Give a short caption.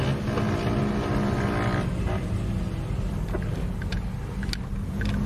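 Car engine and road noise heard from a moving vehicle, the engine's drone rising and falling in pitch as it speeds up and slows.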